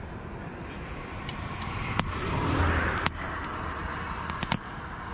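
A road vehicle passing, its rush of tyre and engine noise swelling and fading around the middle over a steady traffic background. Scattered sharp pops from the wood fire crackling.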